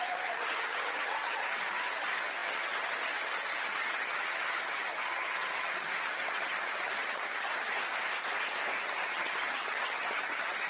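Audience applauding steadily and at length, with a few faint voices calling out over the clapping.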